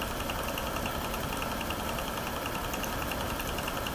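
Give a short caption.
A 9.5mm cine projector running.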